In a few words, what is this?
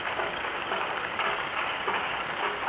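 fishing reel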